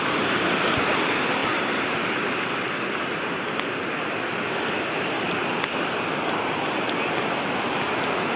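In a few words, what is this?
ocean surf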